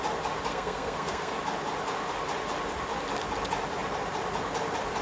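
Household electric flour mill (atta chakki) running steadily, grinding flour.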